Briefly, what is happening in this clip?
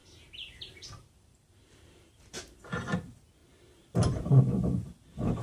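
Hands working a metal clamp on a hoe handle held in a bench vise.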